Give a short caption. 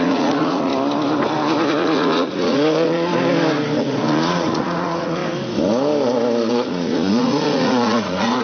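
Off-road race buggy's engine running loud, its pitch rising and falling over and over as the throttle is worked.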